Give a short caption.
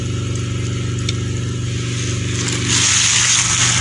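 Generator engine running with a steady hum.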